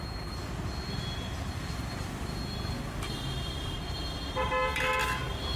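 Steady street traffic noise, with a vehicle horn honking briefly about four and a half seconds in.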